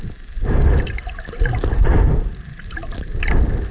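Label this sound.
water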